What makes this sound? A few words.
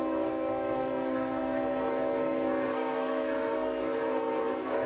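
train horn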